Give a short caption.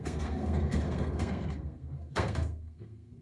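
Elevator doors closing on a 1930s Staley single-speed traction elevator.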